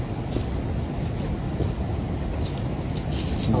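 Steady low outdoor rumble with a few faint scuffs, and a voice starting right at the end.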